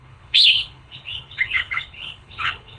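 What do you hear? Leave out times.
Red-whiskered bulbul singing in the combative 'giọng kình' style.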